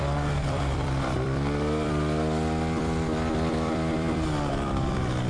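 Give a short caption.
Honda CRF125F dirt bike's single-cylinder four-stroke engine running under throttle on a motocross track.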